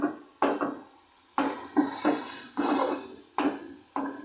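Steel ladle stirring and mashing boiled potatoes in a steel kadai: irregular knocks and scrapes of metal on metal, each with a short ringing tone.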